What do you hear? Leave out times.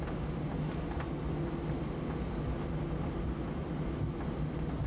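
Cabin noise inside an Airbus A320 rolling along the ground after touchdown: a steady low rumble from the airframe and wheels with the engines' hum, no change in pitch.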